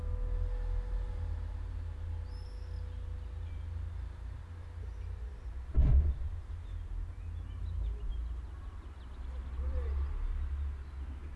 clervaux, church, bell
The bell play of Clervaux's church St. Barholomäus. Here recorded at 7 clock p.m.
At the end the slamming of some car doors nearby.
Clervaux, Kirche, Glocke
Das Glockenspiel der Clerfer Dekanatskirche. Aufgenommen um 7 Uhr abends. Am Ende das Schlagen von Autotüren.
Clervaux, église, cloches
Le carillon de l’église Saint-Barthélemy de Clervaux. Enregistré à 19h00. À la fin, une portière de voiture qui claque.
Projekt - Klangraum Our - topographic field recordings, sound objects and social ambiences